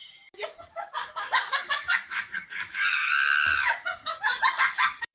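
A person laughing in quick repeated bursts, with a longer high-pitched stretch of laughter about three seconds in.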